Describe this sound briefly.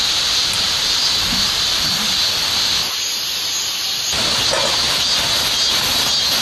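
Steady hiss of running water and rain around the campsite, with a few short, sharp knocks as camp gear is handled.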